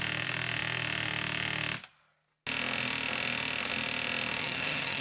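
A power tool running loud and steady with a buzzing hum. It stops about two seconds in, then starts again half a second later and runs on.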